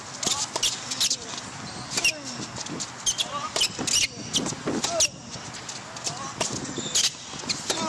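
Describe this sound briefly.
Tennis rally on an outdoor hard court: many sharp racket-on-ball hits and ball bounces at irregular intervals, with short squeaks of tennis shoes on the court surface.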